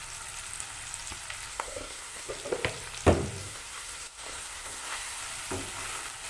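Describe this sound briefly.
Chopped shallots, chilies and tomato sizzling in hot oil in a wok while a slotted spatula stirs them, with scattered knocks and scrapes of the spatula on the pan.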